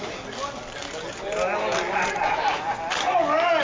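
People talking in the background, unclear words, growing louder in the second half, with a sharp click near the end.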